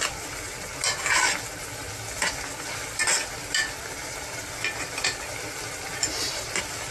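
A utensil stirring in a cooking pot of jjajangmyeon, with several sharp, irregular clinks against the pot.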